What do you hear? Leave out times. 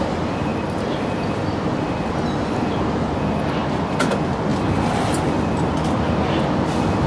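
Steady low outdoor background rumble, like distant traffic.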